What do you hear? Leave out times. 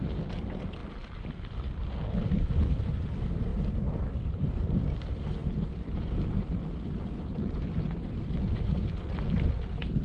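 Wind rushing over the microphone of a moving bike: a steady deep rush.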